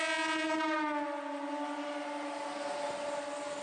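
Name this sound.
train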